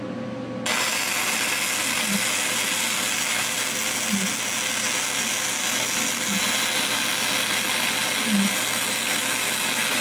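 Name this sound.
welding arc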